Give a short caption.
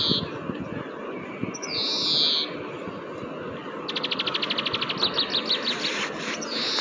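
Bird calling repeatedly.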